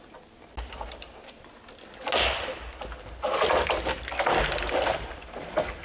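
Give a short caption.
A dead standing tree being pushed over and pulled down by hand: a series of wood cracking and breaking noises as the trunk snaps and scrapes down through neighbouring branches.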